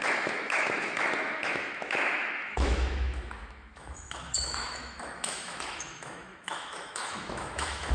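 Table tennis rally: the plastic ball clicking in quick succession off the bats and the table top, many sharp strikes echoing in a large sports hall.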